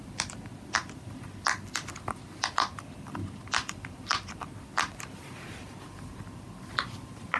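Silicone pop-it fidget toy, its bubbles pressed in one by one with the fingers: about a dozen sharp pops at an uneven pace, with a pause of about two seconds before the last two.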